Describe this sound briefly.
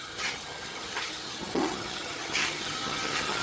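Hands-on work on a scooter in a repair workshop: scattered clicks and knocks of plastic body panels and parts being handled, over a steady machine hum.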